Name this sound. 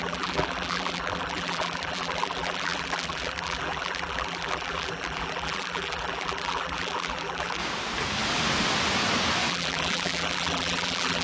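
creek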